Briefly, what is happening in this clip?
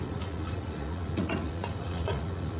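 Small raw tender mangoes dropping into a glass jar, giving about eight short, irregularly spaced clinks against the glass, a few of them ringing briefly.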